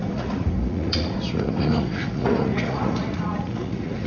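Room tone in a small room with a steady low hum and faint, indistinct voices in the background. A single sharp click comes about a second in.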